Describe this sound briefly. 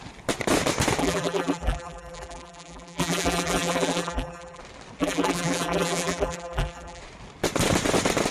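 Aerial fireworks display.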